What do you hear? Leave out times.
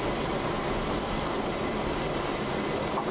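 Jordan spreader moving along the track with its ditching wing cutting through ballast and soil: a steady, loud rumble of the moving train mixed with the scraping of earth and stone against the steel blade.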